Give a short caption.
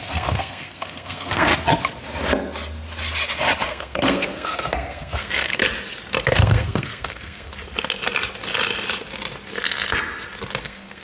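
Purple gym chalk discs topped with cornstarch being crushed by hand: dense, continuous crunching and crackling as the chalk breaks into chunks and crumbles into powder.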